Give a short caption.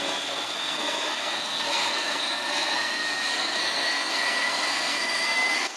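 Helicopter turboshaft engines starting on a ground function test: a steady high whine.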